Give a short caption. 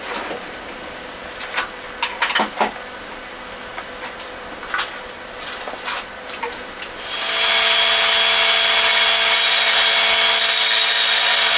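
A few light knocks and clicks as the disc is fitted to the lathe.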